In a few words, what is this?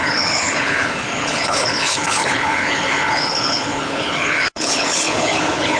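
birds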